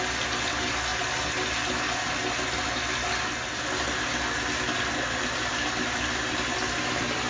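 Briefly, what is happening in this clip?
Bathtub tap running steadily into the tub, water splashing over a hand held under the stream.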